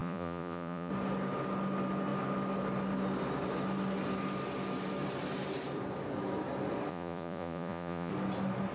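A Melbourne suburban electric train humming steadily at a platform. About three and a half seconds in, a loud burst of air hiss from its pneumatics lasts about two seconds and stops sharply, as the train starts to pull away.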